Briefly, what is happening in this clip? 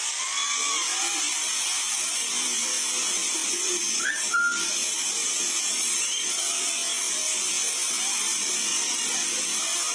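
Heavy rain falling in a steady high hiss.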